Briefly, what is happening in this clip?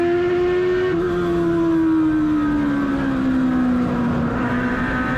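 A stock car's V8 engine running hard, heard from inside the cockpit.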